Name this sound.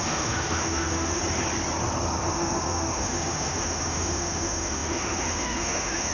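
outboard motor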